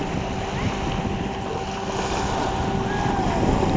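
Outboard motor of a 10 ft mini power boat running at speed, a steady engine whine carried across the water. Wind buffets the microphone with a low rumble.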